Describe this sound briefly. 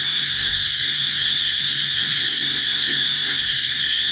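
Insect chorus droning steadily at a high pitch, with a weaker, lower band beneath it.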